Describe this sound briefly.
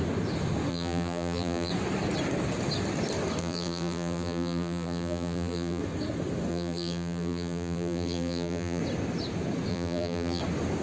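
A large flock of feral pigeons feeding, with a steady low murmur of cooing and wing flutters. Short, high chirps are scattered throughout.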